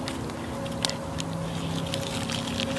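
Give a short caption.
Campfire crackling, with many irregular sharp snaps over a steady hiss, and a low steady drone of held tones underneath.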